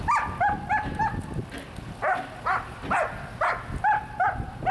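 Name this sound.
dog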